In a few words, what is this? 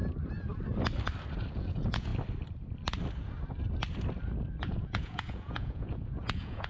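goose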